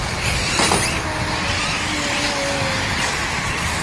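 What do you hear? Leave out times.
Electric radio-controlled off-road cars running on a dirt track.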